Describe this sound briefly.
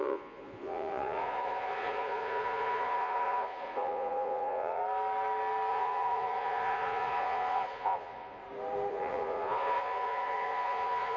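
Steam locomotive's chime whistle blowing, several tones at once.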